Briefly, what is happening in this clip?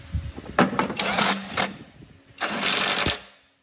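Cordless Makita impact driver running in four short bursts, driving in the bolts of a steel side cover.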